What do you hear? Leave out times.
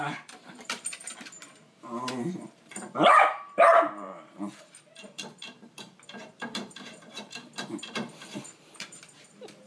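West Highland White Terrier barking sharply while trying to get at its squeaky toy.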